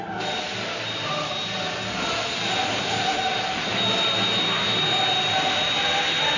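Handheld cordless blower starting suddenly under half a second in, then running steadily with a high whine, blowing sawdust off the stripped canoe hull.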